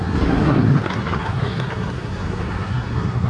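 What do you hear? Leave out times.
TVS Ntorq 125 XT scooter's single-cylinder engine running at a steady cruise of about 30 km/h.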